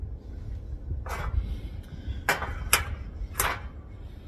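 A few short metallic clicks and scrapes as the screw cap is twisted off a small metal alcohol burner and set down on the table, over a low wind rumble on the microphone.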